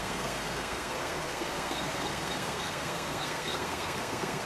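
Shallow stream running over stones, a steady rush of water. A faint run of high, evenly spaced pips sounds about two seconds in and stops about two seconds later.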